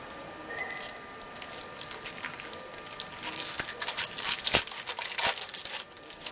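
Foil wrapper of a Bowman Chrome baseball card pack being torn open and crinkled in the hands: an irregular crackling that starts about half a second in and is heaviest in the second half.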